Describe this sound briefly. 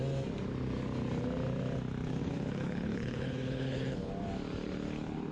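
Dirt bike engines idling.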